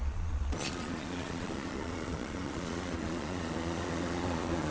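Excavator's diesel engine running steadily, heard from inside the cab. Just under a second in, a heavy deep rumble breaks off abruptly with a click, and a steadier engine hum with a pitched drone carries on.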